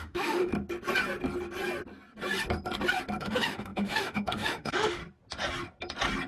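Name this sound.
hand file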